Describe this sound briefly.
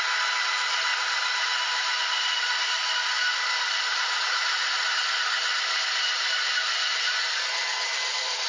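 Mastercraft 9-inch benchtop bandsaw running steadily while its blade cuts a very thin slice off a wooden block fed slowly along the fence. A steady motor and blade whine of several even tones sits over the hiss of the cut.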